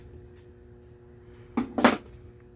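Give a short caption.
Small metal clicks and clinks of snap-ring pliers and a retaining ring worked against a power steering pump housing.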